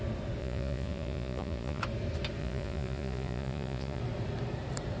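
2017 Ram 2500 pickup's engine idling, a steady low rumble heard from inside the cab, with a few light clicks from about halfway through.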